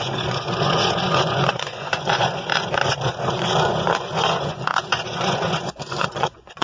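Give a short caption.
Scroll saw running, its reciprocating blade cutting through a thick wooden block with a steady rasping scrape. There are several very brief breaks in the sound.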